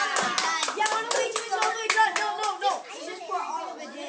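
A class of children clapping and calling out together, many voices overlapping, dying down near the end.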